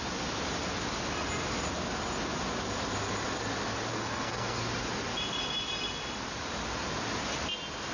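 Busy city-square traffic: a steady wash of engine and tyre noise from buses and cars. Short, high-pitched tones cut through it twice, near the start and about five seconds in.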